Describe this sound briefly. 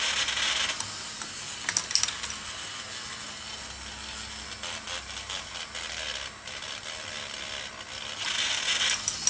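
Plastic K'Nex ball-machine automaton running: a steady clicking and rattling of its gears and linkages.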